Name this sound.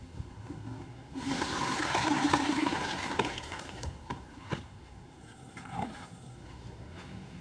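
pouring water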